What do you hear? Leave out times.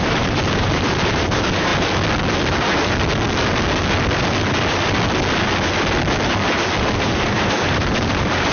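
A troupe of Tamil frame drums (thappu) beaten with sticks, loud and dense, blurring into a steady, unbroken wash of sound.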